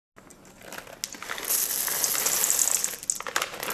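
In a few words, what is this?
plastic bag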